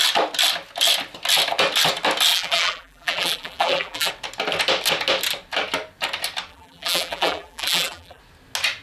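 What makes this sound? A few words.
bolts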